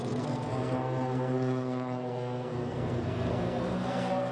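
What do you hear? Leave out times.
Group C prototype race cars' engines at speed: one revs up, rising in pitch.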